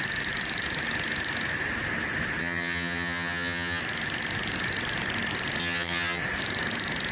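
YAG laser welding machine running: a steady machine hiss with a steady high whine, the upper hiss dipping briefly about two seconds in and again near the end.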